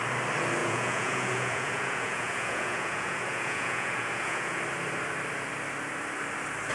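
DR class 03.10 steam locomotive 03 1010 standing with steam hissing steadily and loudly, with a faint low hum underneath.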